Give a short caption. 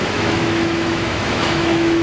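Hammer blows on metal in a workshop.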